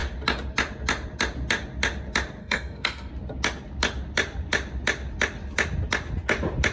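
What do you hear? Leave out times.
Hammer driving nails into a timber door frame.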